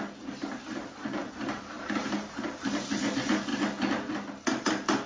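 A spatula stirring and scraping chicken curry in a hot frying pan, the sauce hissing and sizzling, with a few sharp knocks near the end.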